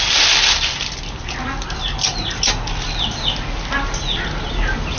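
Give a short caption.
Chickens clucking and calling.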